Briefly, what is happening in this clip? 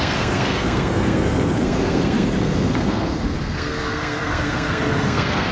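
Rotax Max Senior 125 cc single-cylinder two-stroke kart engine running hard at racing speed, heard from the kart itself. Its note falls and climbs again as the kart brakes and accelerates through corners.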